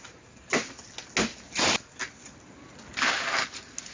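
Leafy fodder branches being cut in a tree with a blade: a few short, sharp rustling chops, the loudest about two seconds in, then a longer rustle of leaves a little after three seconds.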